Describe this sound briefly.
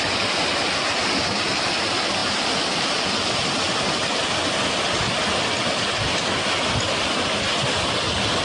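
Waterfall pouring down a cliff into a pool: a steady rush of falling water.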